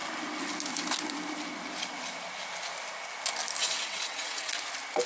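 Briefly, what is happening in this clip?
Leafy garden plant stalks rustling and snapping as they are pulled up and gathered by gloved hands.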